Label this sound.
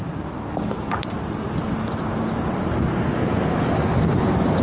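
traffic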